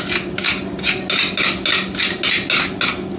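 Utensil scraping tomato paste out of a small metal can in quick, repeated rasping strokes, about three a second, loudest through the middle.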